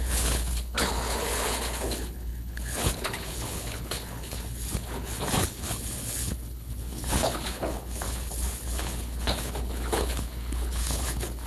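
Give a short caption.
Irregular rustling, crackling and light clicks and knocks of hands handling things, over a steady low hum.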